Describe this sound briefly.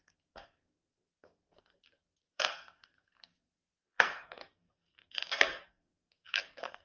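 Crinkling and tearing of a white protective wrap being peeled off a drone's remote controller by hand, in irregular short bursts of rustle.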